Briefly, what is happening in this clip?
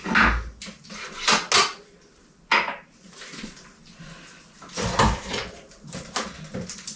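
Rear wheel of a gravel bike being worked out of the frame.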